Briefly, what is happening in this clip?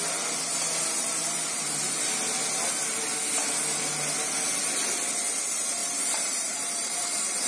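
Paint spray guns hissing steadily as paint is sprayed onto a rail coach body.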